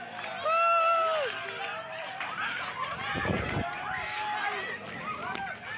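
A crowd of spectators shouting and cheering, many voices overlapping, with one long loud shout about half a second in. A brief low rumble on the microphone comes about midway.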